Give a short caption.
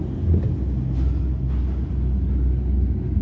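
Steady low rumble inside a ropeway cable-car cabin, its loudness rising and falling slightly.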